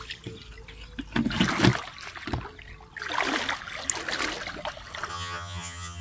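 Muddy water splashing and sloshing as a man wades through a shallow canal and gropes in it with his hands, in uneven surges, the strongest about one and a half and three and a half seconds in.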